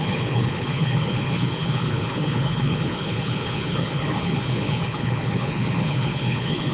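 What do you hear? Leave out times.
Light four-seat helicopter running on the ground with its rotor turning: a steady low rotor drone under a high engine whine.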